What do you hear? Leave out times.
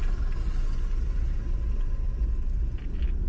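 Steady engine and road rumble heard inside the cab of a small manual-transmission truck as it drives along.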